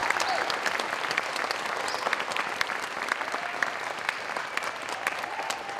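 Theatre audience applauding, a dense patter of many hands clapping that slowly dies down.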